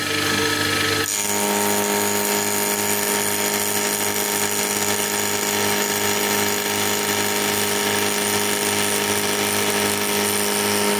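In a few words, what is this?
milling machine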